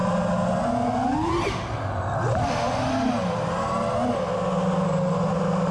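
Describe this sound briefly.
5-inch FPV quadcopter's four brushless motors (RCinPower Smoox 2306.5, 2580 kv) spinning Gemfan tri-blade props, whining with a pitch that dips and climbs with throttle.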